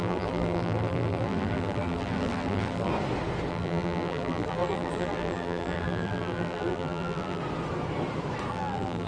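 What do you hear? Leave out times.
Orion VII Next Generation diesel-electric hybrid bus heard from inside while driving: a steady drivetrain hum whose pitch steps up and down with speed.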